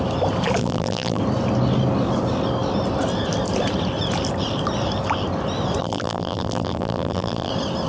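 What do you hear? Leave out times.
Birds chirping and calling over a steady outdoor background hiss.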